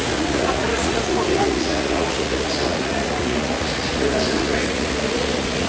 Medellin Metro Busy Frequent Walla AmbiX
Ambience and walla from a Medellin's metro station with frequent trains passing by AmbiX Recorded with Zoom H3-VR.
Busy-Subway, Walla, Ambience, Crowd, Metro, Waiting-Subway